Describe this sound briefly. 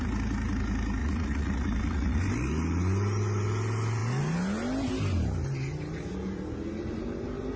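Audi RS6 C6's twin-turbo V10 revved over and over.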